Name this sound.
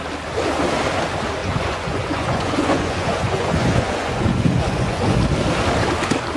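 sea waves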